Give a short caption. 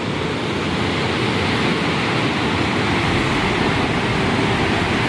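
Steady rush of a mountain waterfall, falling water making a loud, unbroken noise.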